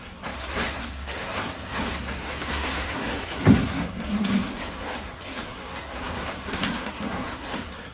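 Clear plastic bags crinkling and rustling as they are handled and unpacked, with a short, louder low sound about three and a half seconds in.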